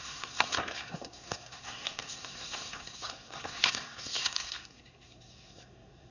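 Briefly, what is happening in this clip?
Loose sheets of paper rustling and crinkling as they are handled and turned over.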